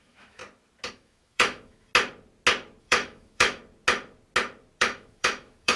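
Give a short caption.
Hand hammer striking a red-hot steel axe head on an anvil, forging it to final shape: a few lighter taps.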